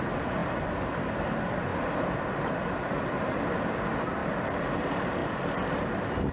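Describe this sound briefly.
New York City Subway train running on an elevated track, heard from aboard.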